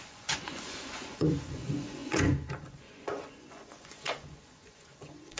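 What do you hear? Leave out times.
Light handling clicks and knocks from a hand touching a plush keychain with a beaded strap hanging on a door's lever handle, with camera handling noise.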